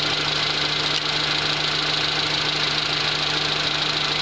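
Car engine idling steadily under extra alternator load from an HHO electrolysis cell drawing about 38 amps, with the PWM current limiting bypassed by a jumper. A steady low hum with an even hiss over it.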